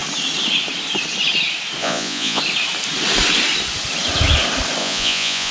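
Footsteps on a leaf-littered forest trail, with birds singing in the background.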